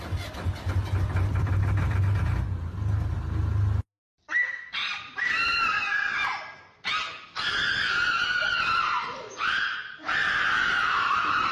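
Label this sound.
screaming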